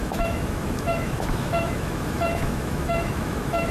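Bedside patient monitor beeping faintly: a steady, even series of short, high beeps.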